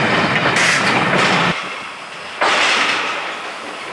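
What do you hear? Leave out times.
LMS Ivatt Class 2 2-6-0 steam locomotive passing close by with coaching stock, wheels clattering over the rail joints.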